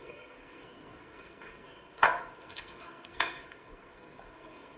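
Metal ladle clinking against glass while spooning pickle from a glass bowl into a glass jar. There is a sharp clink a little over two seconds in, a fainter one just after, and another about a second after the first.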